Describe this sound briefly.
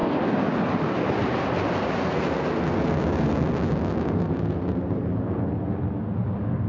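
Saab SK 37E Viggen's Volvo RM8 afterburning turbofan running at low power, a high whine that sinks slightly in pitch as the jet taxis.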